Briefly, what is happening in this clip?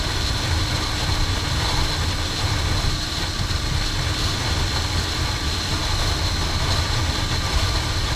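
Aprilia RS4 125's single-cylinder four-stroke engine accelerating hard through the gears: its pitch climbs in each gear and drops suddenly at each upshift, the gears lasting longer as speed builds.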